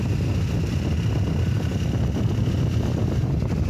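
Steady wind rush on the microphone over a motorcycle engine running at an even pace while the bike is ridden.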